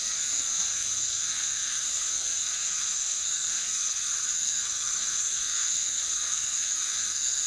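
Steady chorus of insects, an even high-pitched drone that goes on without a break.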